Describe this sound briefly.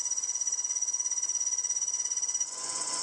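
High-speed electric spindle of a robot-mounted trochoidal drilling head running with a steady high-pitched whine.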